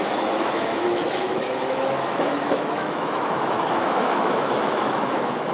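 A tram running along street track, with steady rumbling wheel noise and a faint motor whine that slides up and down in pitch.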